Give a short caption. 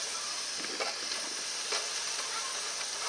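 Water from a fire hose spraying onto burning roofing, hissing and steaming.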